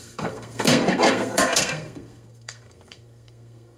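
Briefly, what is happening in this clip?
Metal parts of a Speed Queen washer's brake assembly being handled and fitted by hand under the machine: scattered clinks, scrapes and knocks.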